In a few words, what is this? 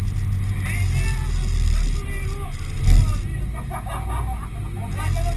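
car engine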